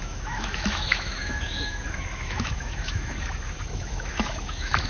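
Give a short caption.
Rowboat ambience.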